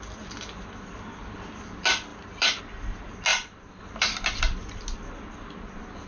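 Metal fork and spoon clinking against a stainless steel serving tray: about six sharp clinks between about one and a half and four and a half seconds in, over a quiet room.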